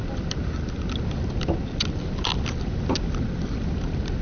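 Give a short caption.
Scattered sharp metal clicks and taps as hooks are worked out of a small musky's mouth with pliers in a landing net.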